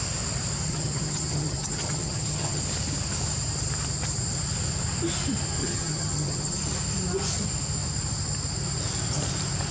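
Steady high-pitched drone of insects, held on two unchanging pitches, over a low rumble. A few short, faint sounds stand out about halfway through.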